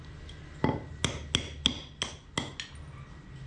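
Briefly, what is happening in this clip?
Hand-tool strikes.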